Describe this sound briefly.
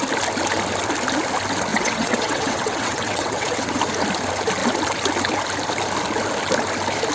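A stream of running water, flowing steadily without a break.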